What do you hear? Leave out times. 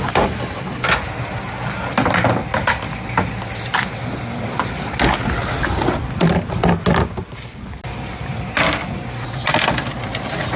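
Large clear balls rolling down a handmade marble run of wooden slopes and rain gutters: a steady rolling rumble broken by many sharp clacks as the balls knock against the track and each other.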